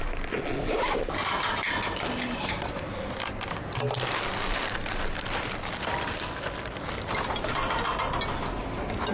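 A clear plastic bag rustling and crinkling as it is handled and opened, with scattered scrapes and knocks of handling.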